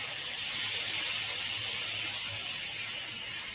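A long, forceful exhale through one partly closed nostril in alternate-nostril breathing (Nadi Shodhana): a faint, steady nasal hiss of breath.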